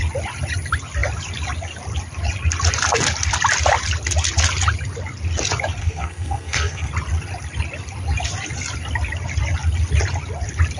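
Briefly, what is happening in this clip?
Shallow river water trickling.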